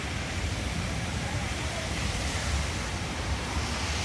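Steady rushing rumble and hiss of an SMRT East West Line train running slowly along the elevated viaduct through the station. The hiss brightens a little near the end.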